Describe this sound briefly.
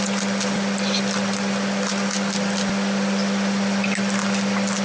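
Tanghulu's hard sugar shell being crunched while chewing: scattered faint crackles and clicks.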